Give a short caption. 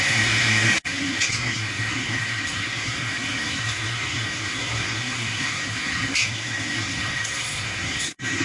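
Steady hum and hiss of a running circulating pump and the water in its pipework, with water trickling from a drained pump strainer housing and a few light metallic clicks of a wrench on the strainer cover bolts. The sound drops out briefly several times.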